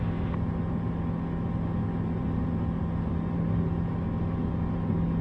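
Steady drone of the Bristell's Rotax 914 turbocharged four-cylinder engine and propeller in cruise flight, heard inside the cockpit.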